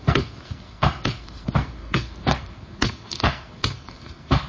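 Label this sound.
machete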